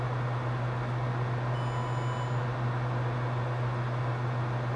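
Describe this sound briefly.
Steady whir and low hum from running bench equipment, such as a fan, holding an even level throughout.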